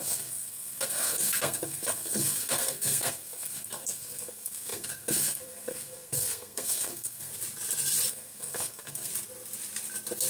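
Hand mixing chopped potatoes and onions with gram flour and spices for pakora batter in a steel bowl: faint, irregular rustling with small clicks.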